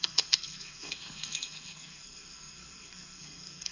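A quick run of five or six sharp clicks in the first half-second, then a few fainter ticks, over a steady faint hum.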